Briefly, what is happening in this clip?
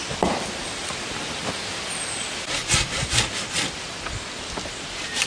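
Wooden poles knocking and rubbing as they are handled on a stick platform: about half a dozen sharp, separate knocks spread out, with faint scraping between.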